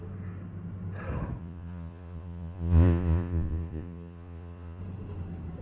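Steady low hum of a car's running engine heard inside the cabin, with a short breath about a second in and a louder, harsh breathy exhale about two and a half seconds in from a man in pain with a leg cramp.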